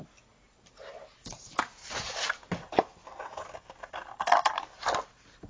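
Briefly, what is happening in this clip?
Paper being handled and cut with scissors: irregular snips and short paper rustles.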